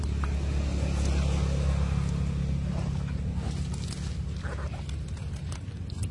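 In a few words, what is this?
eels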